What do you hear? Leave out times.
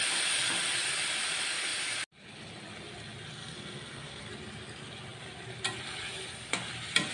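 Drumstick pieces sizzling in hot oil in a metal wok while a metal spatula stirs and scrapes them.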